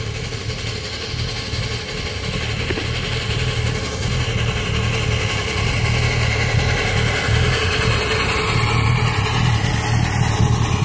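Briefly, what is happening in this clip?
Miniature Daylight-style locomotive pulling a loaded train of riding cars, approaching and passing close. Its running sound and the rumble of the wheels on the rails grow steadily louder.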